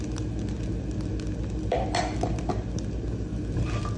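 Wooden spatula stirring and tossing poha in a pan, with soft scraping and two sharp knocks against the pan about two seconds in.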